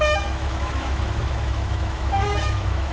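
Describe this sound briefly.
Lorry air horns blowing.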